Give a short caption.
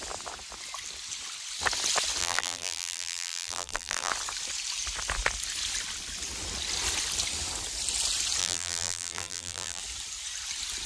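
Small waves lapping gently at the edge of a calm, sandy shore.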